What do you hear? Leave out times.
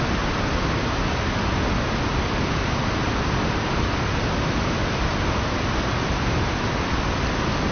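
Steady rushing noise of a car driving on a wet road in heavy rain: tyre spray and rain with road noise, and no engine note standing out.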